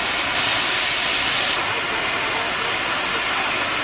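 Steady hiss of steam from Milwaukee Road 261, a 4-8-4 Northern-type steam locomotive standing with crew boarding the cab. The hiss softens slightly in its upper part about two seconds in.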